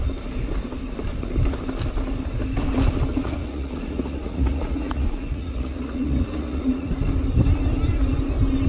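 Industry Nine Hydra rear hub freewheel buzzing steadily while the mountain bike coasts; the buzz fades and comes back a few times as the rider pedals. Under it is a low rumble of wind and knobby tyres on the trail, with a few sharp clicks.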